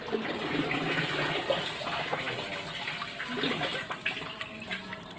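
A crowd of live catfish thrashing in a plastic basin of water: a continuous churning slosh broken by many small, sharp splashes.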